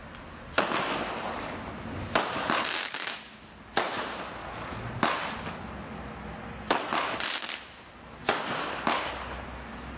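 DM246 Snafu consumer firework going off: a sharp report roughly every one and a half seconds, some followed by quick runs of crackling pops, over a steady hiss.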